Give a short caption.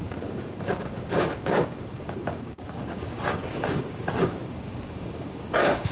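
A pencil scratching across a white painting board, sketching in the layout of a still life before painting: faint strokes in short runs of a few at a time, with pauses between.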